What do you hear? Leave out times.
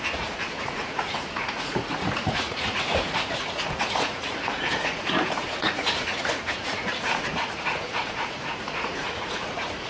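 Four-week-old puppies moving about on a tile floor: a steady patter of small claw clicks and scuffs, with faint puppy whimpers and panting among them.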